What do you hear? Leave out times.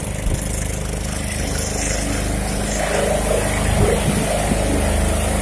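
Small passenger boat's outboard motor running steadily under way.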